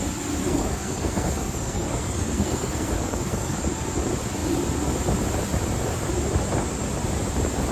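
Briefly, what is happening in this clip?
Ferry underway at speed: a steady engine drone mixed with rushing water and wind on the microphone.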